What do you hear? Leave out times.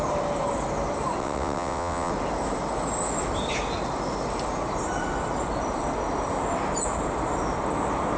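Outdoor background noise with faint, scattered bird chirps.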